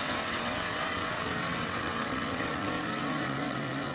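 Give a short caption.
Pulling pickup truck's engine held at high revs under heavy load as it drags a weight-transfer sled down the track.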